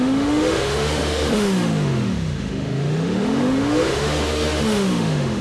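Aprilia RS 457's parallel-twin engine revved twice through an Akrapovič full-system exhaust with stainless-steel headers. Each throttle blip climbs for about a second and a half, then falls back toward idle, with a crisp exhaust note.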